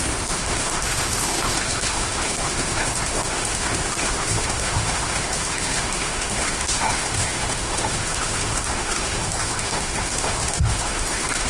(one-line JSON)
{"title": "Sasino, summerhouse at Malinowa Road - storm fade out", "date": "2019-06-20 06:28:00", "description": "a sudden, intense storm bursts out. recording on a covered porch. It all takes only couple of minutes and the downpour stops within 20 seconds. the static of the rain changes into specious, calming ambience of water flowing in gutters, drops falling from the roof and birds in the trees nearby. (roland r-07)", "latitude": "54.76", "longitude": "17.74", "altitude": "23", "timezone": "Europe/Warsaw"}